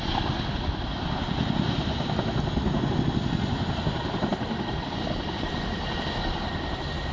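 Boeing CH-47 Chinook tandem-rotor helicopter flying a display manoeuvre: a loud, dense, low rotor beat from its two rotors, with a steady high whine above it.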